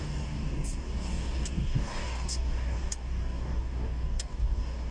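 Car driving along a city street, its engine and tyres making a steady low rumble inside the cabin, with a few brief clicks scattered through it.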